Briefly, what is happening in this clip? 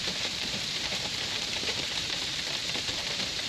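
Steady rain falling, an even hiss throughout, with two short low rumbles.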